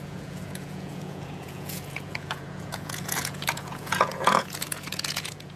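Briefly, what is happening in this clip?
Plastic toy packaging crinkled and torn open by hand.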